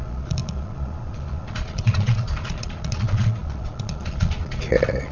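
Irregular clicks and taps from a computer keyboard and mouse, over a faint steady hum.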